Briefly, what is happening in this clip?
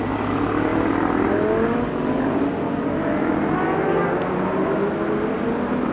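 Motorcycle engines accelerating, their pitch rising again and again as they pull through the gears, several overlapping.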